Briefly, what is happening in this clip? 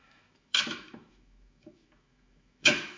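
Steel socket wrench and spanner clinking against the nuts of RCA sockets and the metal chassis panel as the sockets are tightened.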